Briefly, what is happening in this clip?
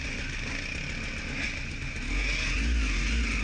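Husaberg 300 two-stroke enduro motorcycle engine running and revving as the bike is ridden slowly over rough forest ground.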